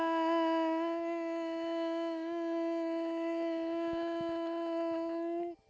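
A girl singing unaccompanied, holding the last syllable of "suicide" as one long steady note for nearly six seconds, which stops abruptly near the end.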